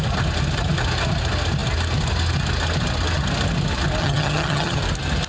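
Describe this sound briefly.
Old bonneted truck's engine idling steadily, a constant low rumble, with voices and calls from the crowd over it.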